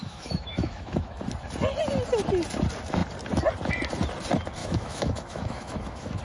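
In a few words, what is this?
horse hooves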